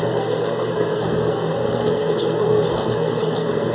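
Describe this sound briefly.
Ham sizzling on an open electric contact grill.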